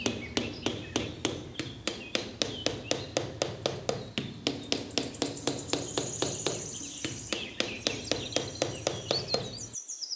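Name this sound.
hammer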